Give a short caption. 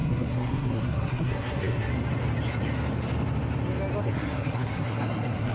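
Tata truck's diesel engine running steadily while driving, heard from inside the cab as a constant low drone.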